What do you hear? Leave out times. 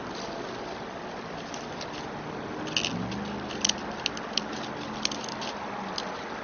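Sticks and dry nest material in a bald eagle nest crackling and snapping in scattered sharp clicks as the eagles rearrange it, over a steady outdoor wash of noise.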